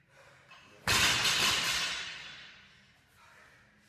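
A loaded barbell (a 20 kg bar with 10 kg and 1.25 kg bumper plates, about 42.5 kg) dropped from overhead after a power snatch onto rubber gym flooring. It lands about a second in with one loud crash that dies away over about a second and a half.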